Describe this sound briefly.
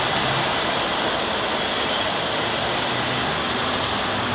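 Freight train of autorack cars rolling away on the rails: a steady rushing noise of wheels and cars that slowly fades as the train recedes.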